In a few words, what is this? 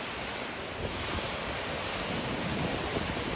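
ocean waves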